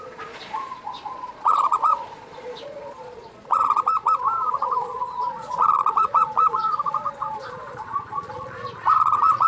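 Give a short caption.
Zebra dove (perkutut) singing.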